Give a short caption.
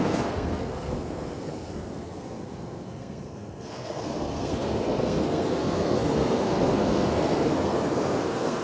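Surf breaking and washing up the beach in two long swells of rushing water.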